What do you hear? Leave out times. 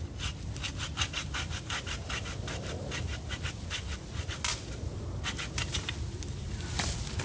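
Laplander folding pruning saw cutting through green tree branches.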